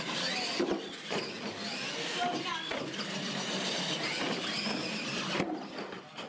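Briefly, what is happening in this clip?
Electric RC monster trucks racing, their motors whining and rising and falling in pitch as they speed up and slow down.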